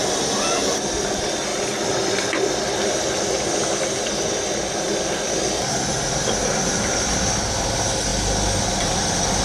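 Steady rushing hiss of a gas stove burner under a kadai of biryani, with one sharp click about two and a half seconds in and a few light ticks later as the rice is stirred with a metal spoon.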